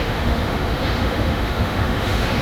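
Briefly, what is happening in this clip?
Steady low engine and traffic rumble, slowly getting louder.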